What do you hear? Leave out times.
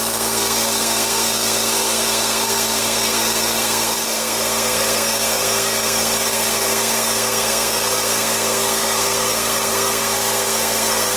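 Electric piston air compressor running steadily, filling its tank as the pressure builds.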